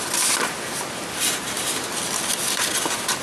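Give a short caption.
Copper tissue foil crinkling and rustling as it is folded and creased by hand: an irregular run of small sharp crackles, with a few louder snaps.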